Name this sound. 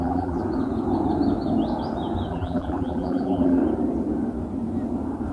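bird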